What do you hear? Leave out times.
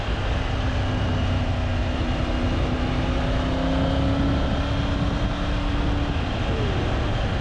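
Triumph Tiger 900 Rally Pro's three-cylinder engine running under way, its note rising and falling gently several times with the throttle, over a steady low rush of wind noise.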